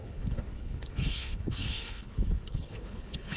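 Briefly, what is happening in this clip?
A pygmy marmoset giving a long series of short, high-pitched, warbling trill calls, close to the microphone. Under the calls is a low rumble of fur and hands brushing against the microphone.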